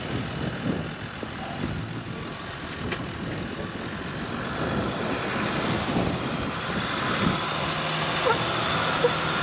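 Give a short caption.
Four-wheel-drive engine running under load as it crawls up a rock hill, with gusts of wind buffeting the microphone.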